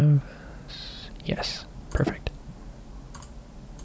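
One spoken word, then a few faint, short clicks and a brief breathy hiss over low room noise.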